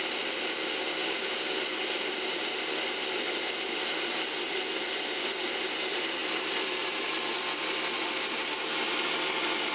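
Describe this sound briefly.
Bosch angle grinder running with its abrasive wheel pressed against a hardened steel ball screw that turns in a small lathe, giving a steady, high grinding hiss without a break.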